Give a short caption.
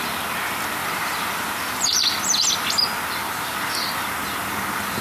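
A small bird chirping in short, high calls.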